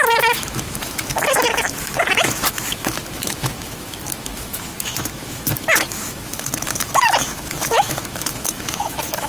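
Short squeaky cries, about six of them spread through, each sliding in pitch, over light clicks and knocks of hands working the plastic housing of a small chainsaw.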